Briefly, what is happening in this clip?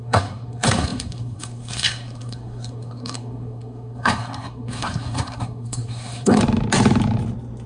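Raw eggs being cracked by hand: sharp cracks of eggshell and the crunch and crinkle of the shells being pulled apart, coming at irregular intervals.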